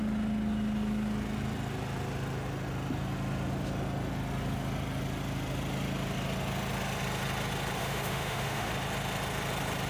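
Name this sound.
machine hum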